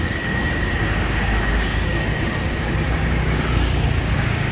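Steady rumble of street traffic, with a thin high whine over the first few seconds that fades out.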